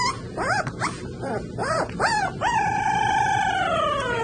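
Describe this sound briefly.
Puppy howling: a quick run of short rising-and-falling yelps.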